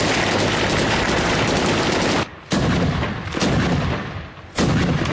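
Close gunfire in combat: a continuous burst of automatic fire for nearly three seconds, then four single loud shots that each echo away, about a second apart.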